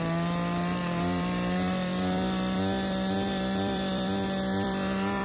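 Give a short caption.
The 35cc two-stroke engine of a Komatsu Zenoah BC3510 brush cutter runs unloaded at high revs.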